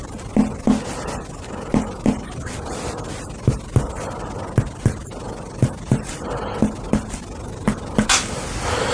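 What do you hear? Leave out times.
Hands working on bare skin during abdominal palpation.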